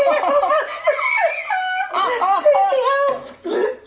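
A woman laughing hard, in long high-pitched wavering runs of laughter broken by short catches of breath about halfway through and near the end.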